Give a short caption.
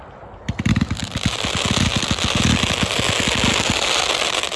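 Consumer firework cake firing.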